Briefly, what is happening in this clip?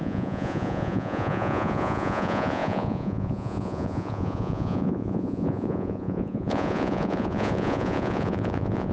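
Strong storm wind blowing across the microphone as a steady, rough rush of noise.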